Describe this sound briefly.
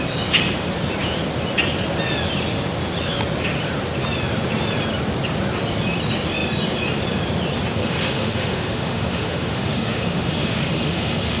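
Summer woodland ambience.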